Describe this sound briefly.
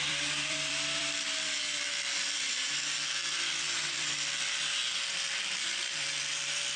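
Stick (SMAW) welding arc crackling and hissing steadily on steel pipe, with a wavering hum underneath.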